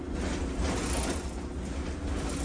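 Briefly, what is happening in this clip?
A moving bus heard from inside its passenger cabin: a steady low engine and road rumble with a constant hum.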